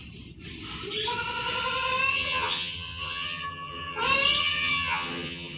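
Several drawn-out animal cries, each rising and then falling in pitch, the longest lasting about a second and a half.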